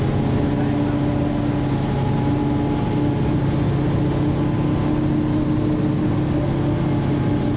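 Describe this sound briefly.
City bus running, heard from inside.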